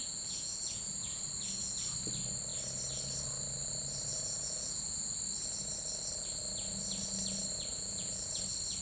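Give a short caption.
Insect chorus.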